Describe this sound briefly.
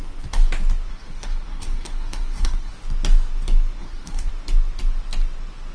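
Computer keyboard keys and mouse buttons clicking at an irregular pace, as shortcuts are entered while editing in Blender, over a steady low hum.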